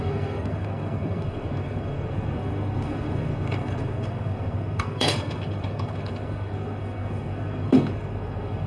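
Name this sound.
tools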